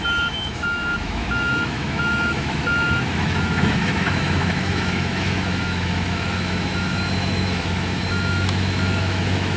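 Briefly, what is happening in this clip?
Diesel engine of a wheel loader working.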